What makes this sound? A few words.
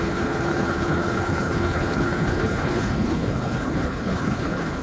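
motorcycle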